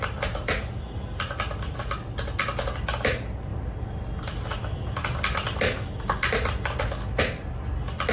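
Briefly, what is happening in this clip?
Typing on a Ducky x Varmilo MIYA Pro 65% mechanical keyboard with factory-lubed Cherry MX Brown switches and PBT keycaps: irregular key presses.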